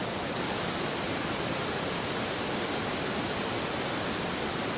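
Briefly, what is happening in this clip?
Water pouring over a dam spillway into the river, a steady even rushing noise.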